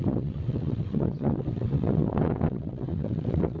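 Wind buffeting the microphone: a loud, irregular, gusty low rumble.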